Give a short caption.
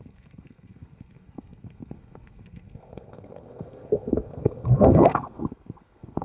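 Underwater water noise around the camera: gurgling and rumbling.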